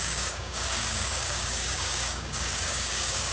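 Airbrush spraying paint: a steady hiss of air and paint, broken three times by brief gaps as the trigger is let off, a little before half a second in, about halfway through and near the end.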